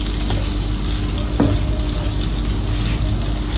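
Cutlets frying in shallow oil in a non-stick pan, sizzling steadily, with a single light click about one and a half seconds in.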